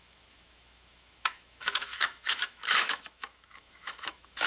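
Hard plastic clicks and clacks from the detached handguard of a KWA G36C airsoft gun being handled against the gun. They come in irregular clusters, starting about one and a half seconds in.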